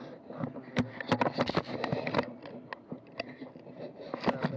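Irregular knocks and clicks in quick clusters, densest in the first half, over a faint steady hum.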